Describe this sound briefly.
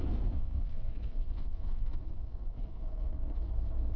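Scania coach on the move, heard from inside the cabin.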